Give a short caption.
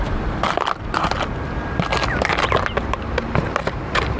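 Chopsticks scraping and tapping against a plastic tray and the sandwich-maker plate as chunks of frozen food are pushed in: irregular clicks and crackly rustles over a low steady rumble.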